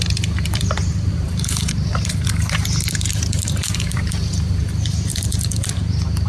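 A young monkey biting and chewing a piece of food, heard as scattered sharp crunching clicks that come in small clusters, over a steady low background hum.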